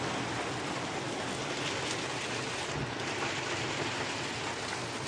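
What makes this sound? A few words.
rain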